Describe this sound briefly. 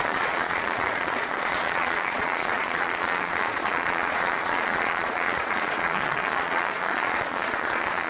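Audience applause, starting all at once and holding steady.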